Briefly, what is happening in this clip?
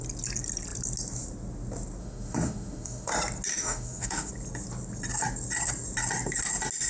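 Water trickling into tapioca starch in a glass bowl.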